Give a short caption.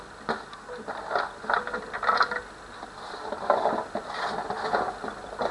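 Chopped shallots, chillies, candlenuts and other spice pieces sliding off a metal tray and dropping into a blender jar: an irregular patter of small knocks and clatters.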